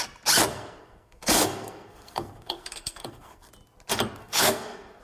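Cordless impact driver run in several short, sharp bursts, driving in the bolts that hold a voltage regulator to a steel mounting bracket.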